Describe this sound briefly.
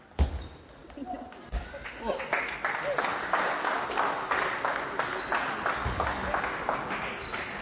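Table tennis balls clicking on tables and bats in a busy sports hall, over crowd chatter. Short high squeaks, like sports shoes on the hall floor, come through now and then.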